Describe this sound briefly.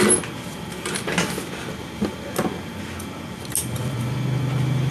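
Industrial lockstitch sewing machine: sharp metallic clicks and knocks as the fabric is set under the presser foot.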